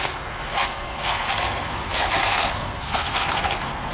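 A chopstick jabbing and stirring in gritty bonsai soil in a pot: a crunchy rattle of granules with frequent sharp clicks, as the soil is worked down under the roots to fill the gaps.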